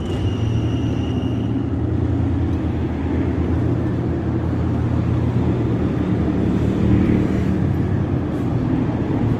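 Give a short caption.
City street traffic: cars driving past with a steady engine and tyre rumble that slowly grows louder.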